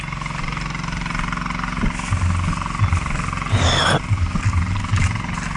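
A small engine running steadily with a low hum, with irregular low bumps and a short hiss about three and a half seconds in.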